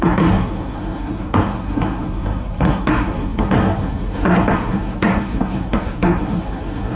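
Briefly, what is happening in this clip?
Chalk writing on a chalkboard: irregular short taps and scrapes of the chalk, about a dozen in all, as words are written.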